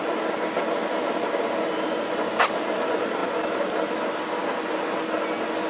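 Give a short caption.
A steady machine hum runs throughout.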